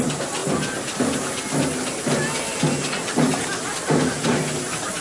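Steam traction engine running, its exhaust beating evenly at about two chuffs a second over a steady hiss of steam.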